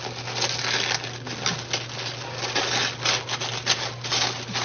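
Tissue paper packaging crinkling and rustling in quick, irregular crackles as the subscription box is unpacked by hand.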